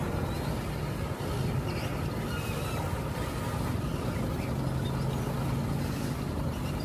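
Loaded Mitsubishi Fuso 220PS dump truck's diesel engine running steadily under load as the truck crawls through deep mud.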